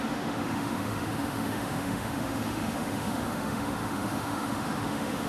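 JCB 3DX backhoe loader's diesel engine running steadily under load as the backhoe arm lifts a bucket of soil out of a drain trench.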